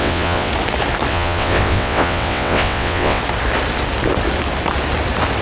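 Steady rain falling on foliage, with irregular sharp taps of drops landing close by.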